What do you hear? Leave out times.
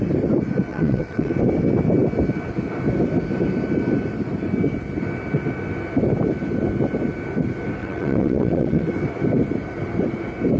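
Fire engine's engine and pump running steadily: a rough low rumble under a constant high whine on two notes.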